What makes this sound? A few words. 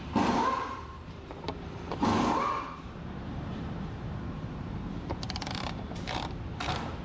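socket wrench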